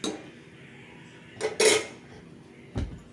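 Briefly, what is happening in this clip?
Metal kitchenware clinking and knocking, around an aluminium pressure cooker on the stove: a handful of separate sharp knocks.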